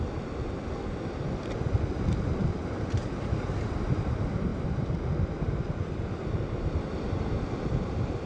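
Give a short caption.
Small sea waves washing onto a sandy shore, with sea wind buffeting the microphone in a steady, fluctuating low rumble.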